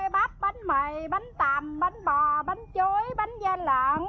Speech > Solo speech
Đàn Bà Bán Bánh - Woman Sell Food
Woman sell food. Record use iPhone 7 Plus smart phone 2025.08.04 07:54
business, female, sell, viet, voice, woman